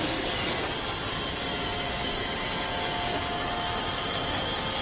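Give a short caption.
Roomba robot vacuum running.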